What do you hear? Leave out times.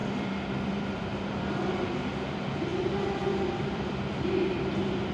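Steady low electric hum and drone from a Shinkansen train standing at the platform, with a constant pitched tone under a haze of station-hall noise.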